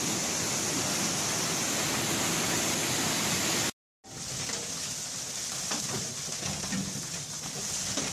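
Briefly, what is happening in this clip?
Rushing creek water pouring over rocks.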